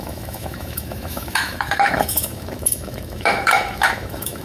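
Metal clinking and knocking on an open aluminium pressure cooker, in two short clusters, about one and a half seconds in and again about three and a half seconds in.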